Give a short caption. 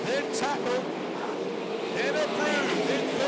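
A pack of winged sprint cars racing on a dirt oval, several V8 engines running hard at once, their overlapping pitches rising and falling as the cars go through the turns and down the straight.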